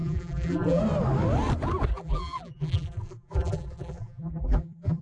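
FPV quadcopter's brushless motors whining, rising and falling in pitch with the throttle. In the second half the whine breaks up into a choppy run of sharp clacks and hits as the quad plunges into tree foliage, its propellers striking leaves and branches.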